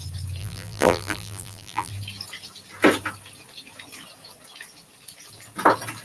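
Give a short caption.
A kitchen knife cutting raw carrots into strips on a cutting board: about six sharp chops of the blade hitting the board at uneven intervals, with quieter cutting sounds between.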